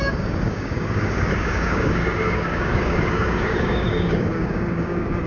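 Steady engine and road rumble of a moving auto-rickshaw in traffic, with the tail of a horn toot at the very start.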